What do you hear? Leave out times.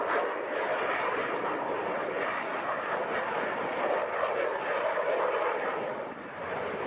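Loud, continuous jet noise from a Saab JAS 39 Gripen fighter's single jet engine as it manoeuvres overhead.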